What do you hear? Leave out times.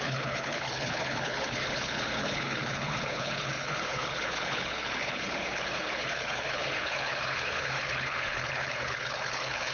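Battery-powered Trackmaster Royal Spencer toy train running round a plastic track oval, its small electric motor whirring and wheels rattling steadily.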